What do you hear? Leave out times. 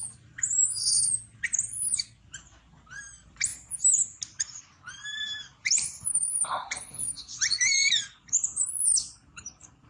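Infant long-tailed macaques crying in distress: repeated short, high-pitched squeals that each rise and fall.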